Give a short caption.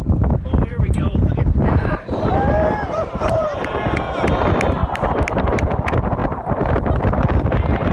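Wind buffeting the microphone on a boat's open deck: a steady, loud rumbling rush with crackles.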